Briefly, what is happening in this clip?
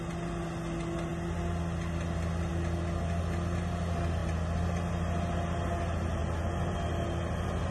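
Heavy diesel earthmoving machinery running steadily.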